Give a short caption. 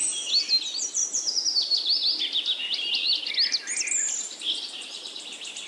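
Birds chirping and singing in a busy chorus of quick, high, rising-and-falling notes and trills that swell and fade in waves.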